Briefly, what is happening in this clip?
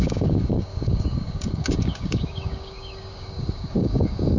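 Three shots from a .22 calibre FX Dreamline PCP air rifle with a 700 mm slug liner, firing 17.5-grain slugs.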